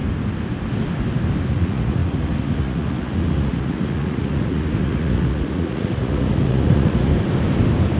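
Wind buffeting the microphone over a steady rush of wind and surf on an open beach.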